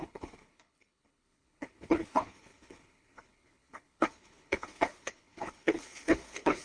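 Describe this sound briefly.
Spatula knocking and scraping against a frying pan as chopped garlic is stirred in with the frying onions.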